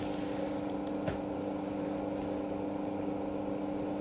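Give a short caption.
Steady low hum of several tones.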